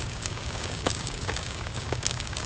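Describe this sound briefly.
Small campfire of birch bark and thin twig kindling crackling, with irregular sharp pops while sticks are laid on it.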